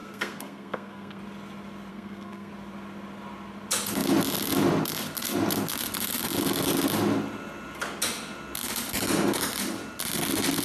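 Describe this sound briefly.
Welding arc of an old MIG/MAG welder running flux-cored wire without shielding gas, crackling loudly in three bursts.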